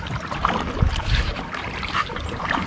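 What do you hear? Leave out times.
Kayak paddle dipping and splashing in calm river water in an uneven stroke rhythm, with drips and trickles off the blade and scattered light knocks.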